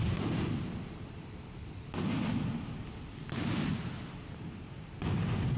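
Aerial firework shells bursting overhead: about six sharp bangs at uneven gaps of one to two seconds, each trailing off in a low rolling rumble.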